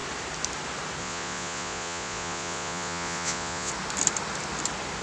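Aluminium llanera molds clicking against a metal steamer tray as they are set in place: one light click about a second in, then a quick cluster of sharper clinks near the end. A steady hiss runs underneath.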